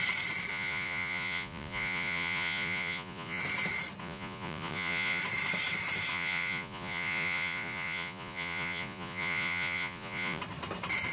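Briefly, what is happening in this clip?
Steel axe head pressed against a spinning abrasive grinding wheel: a loud, steady high-pitched grinding screech, broken again and again by short gaps.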